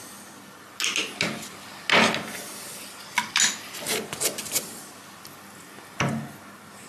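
Scattered metal clinks and knocks of hand tools being handled at a milling machine, about seven in all, the loudest about two seconds in.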